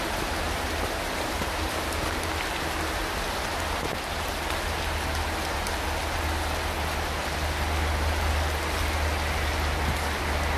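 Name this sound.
water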